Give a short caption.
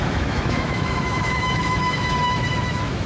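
Steady low outdoor rumble.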